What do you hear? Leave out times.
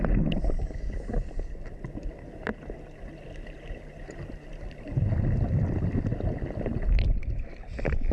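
Scuba diver breathing through a regulator, heard from a helmet camera underwater.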